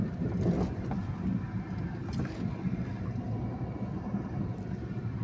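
Car running, heard from inside the cabin: engine and road noise as a steady low rumble, with a couple of faint clicks.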